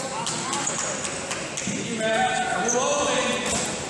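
Indistinct voices calling out in a large, echoing hall, loudest a couple of seconds in, over scattered sharp knocks and a few short high squeaks from the wrestling mat area.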